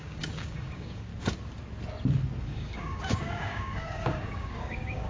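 Metal digging bar jabbed into the earth to dig up purple yam tubers, giving about six knocks and thuds roughly a second apart, the loudest a dull thud near the middle. Chickens cluck in the background.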